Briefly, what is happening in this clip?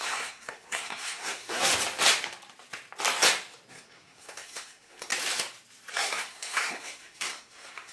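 Brown kraft-paper wrapping being torn and crumpled by hand off a rolled carpet, in irregular rustling, ripping bursts.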